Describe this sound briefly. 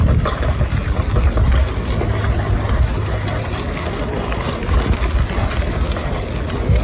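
Wind noise on the microphone and low rumble from riding a bike along a street.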